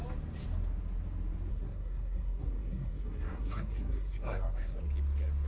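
Low, steady rumble of a King Long city bus's engine heard from inside the cabin while it drives, growing louder near the end, with brief snatches of voices over it.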